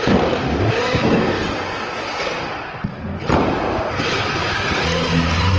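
Radio-controlled monster trucks driving and jumping, their electric motors whining. The sound changes abruptly twice, about a third of a second and three and a half seconds in, and a steady whine holds through the last second or so.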